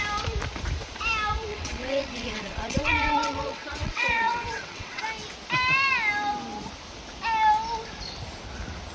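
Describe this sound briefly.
A young child's high, wordless whining: a string of short cries whose pitch rises and falls.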